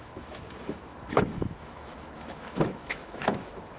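Five or so short knocks and thumps at irregular intervals, the loudest about one and a half seconds in, over a faint steady hiss: handling and movement noise around an open car door.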